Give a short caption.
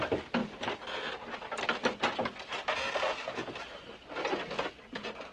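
A man clambering onto a wooden conference table: irregular knocks and scuffs of shoes and knees on the tabletop, with rustling cloth.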